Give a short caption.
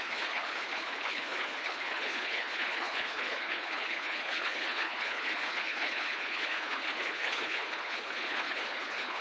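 Food frying in a pan: a steady, unbroken sizzle.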